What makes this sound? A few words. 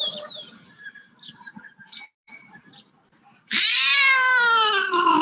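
cat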